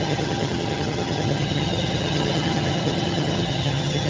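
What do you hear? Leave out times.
Fox-body Ford Mustang engine started through freshly fitted Jones Full Boar 3-inch offset mufflers.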